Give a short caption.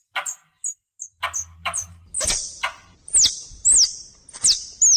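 Hunting lure recording of forest squirrel (tupai) calls.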